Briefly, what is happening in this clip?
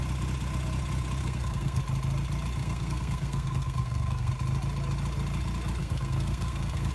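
BSA Gold Star's single-cylinder engine idling steadily, with an even exhaust beat and no revving.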